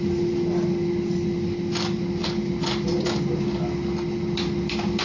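Steady household hum with one fixed tone, and a scattering of light, sharp clicks and ticks over the second half.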